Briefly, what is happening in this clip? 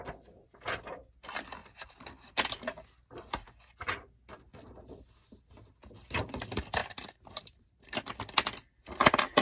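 Makeup products and their cases being handled and rummaged through: a run of short clicks, taps and rattles of small hard objects, in clusters with brief pauses between them.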